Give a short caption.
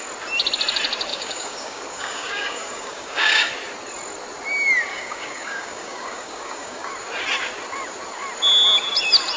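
Several birds calling together: short up-and-down chirps, buzzy trills and clear whistled notes.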